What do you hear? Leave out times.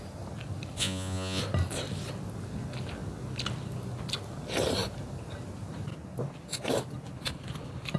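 Close-up mouth sounds of a man eating rice and curry by hand: quiet chewing broken by scattered sharp wet smacks and finger-sucking clicks.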